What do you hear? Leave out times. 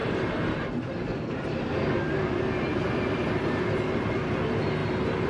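Bus on the move: steady engine and road rumble.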